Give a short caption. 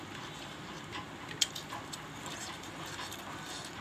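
Eating rice by hand: fingers mixing food on a plate and chewing, heard as scattered short clicks and smacks over a steady faint hiss.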